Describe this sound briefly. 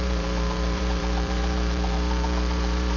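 Steady electrical mains hum with a faint hiss, near silence otherwise.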